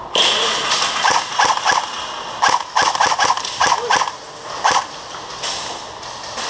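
Airsoft guns firing single shots indoors: about a dozen sharp cracks at uneven intervals, bunched in the first five seconds.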